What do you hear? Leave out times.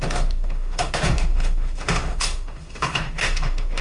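Irregular clicks, taps and light clatter of hands removing screws and handling the plastic and metal parts of a mini hi-fi's cassette deck mechanism, over a low hum.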